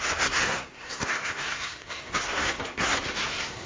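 Gentle smudging strokes rubbing across wet oil paint on a painting board: a quick run of short, soft scratchy rubs, with a brief pause about a second in.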